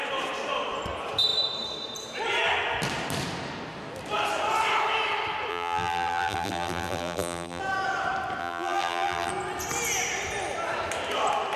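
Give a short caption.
Futsal players shouting to each other in a large echoing sports hall, with the ball being kicked and bouncing on the hard court floor.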